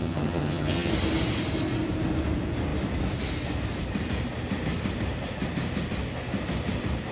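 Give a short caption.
An EH500 electric freight locomotive and its string of tank wagons approach and pass.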